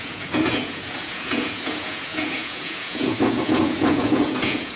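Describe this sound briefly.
Chopped onion and capsicum sizzling in oil in a black kadai.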